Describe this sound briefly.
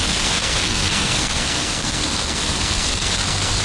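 Water from a public fountain spraying and splashing down steadily.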